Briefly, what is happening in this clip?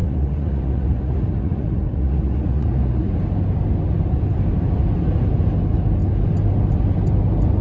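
Steady low road and engine noise from a car driving along a highway, heard from inside the cabin.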